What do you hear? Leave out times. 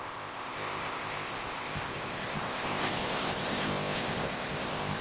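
High Force waterfall on the River Tees: a steady rush of water plunging over the falls.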